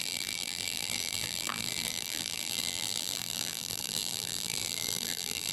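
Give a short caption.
Steady high-pitched insect chorus droning without a break.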